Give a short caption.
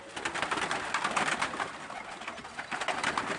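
English tippler pigeons flapping and scuffling in a small wooden loft, their wings clattering in several spells, with cooing among them.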